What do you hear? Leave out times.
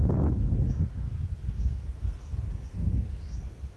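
Wind gusting on the microphone in irregular low rumbles.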